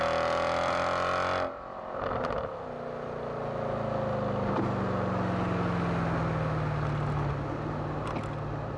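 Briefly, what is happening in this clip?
Mercedes-Benz CL63 AMG's naturally aspirated V8 on its stock exhaust, heard from inside the cabin under hard acceleration.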